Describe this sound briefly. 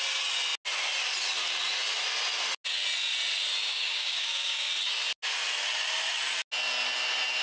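Electric angle grinder with a cut-off wheel cutting through the steel bed-mounting bolts of a 1958 Chevy Apache, a steady high grinding whine.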